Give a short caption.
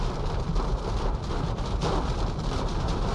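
Heavy rain drumming steadily on a Nissan Leaf electric car as it is driven through a storm, with a constant low rumble underneath.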